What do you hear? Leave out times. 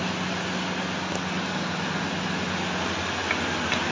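A steady low mechanical hum over a background of noise.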